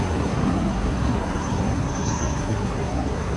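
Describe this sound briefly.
Steady roadside traffic noise from city buses and cars on a busy multi-lane road, a continuous rumble without pauses.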